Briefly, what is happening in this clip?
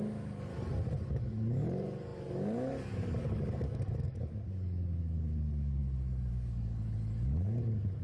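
BMW E31 8 Series (840i) V8 revved through its exhaust while standing still: a series of separate blips, each rising and falling back to idle.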